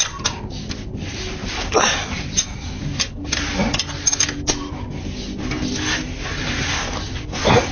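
Scattered metallic clinks and knocks of tools and parts being handled under a car while a starter motor is fitted. The loudest come about one and a half seconds in and near the end, over a faint steady low hum.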